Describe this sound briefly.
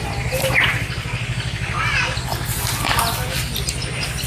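Birds chirping now and then in short high calls.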